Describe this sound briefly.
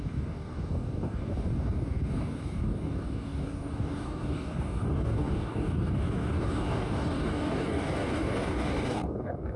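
Wind buffeting the microphone in uneven gusts.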